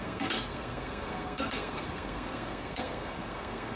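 Sliced red onions (Thai shallots) deep-frying in oil with a steady sizzle. A metal utensil stirring them clinks sharply against the pan about once a second, some strikes in quick pairs.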